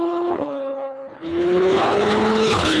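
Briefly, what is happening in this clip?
McLaren 720S twin-turbo V8 with a Fi valvetronic catback and catless downpipes accelerating hard, pulling up through the gears with a short crack at each of three upshifts.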